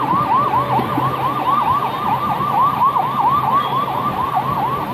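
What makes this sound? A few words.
siren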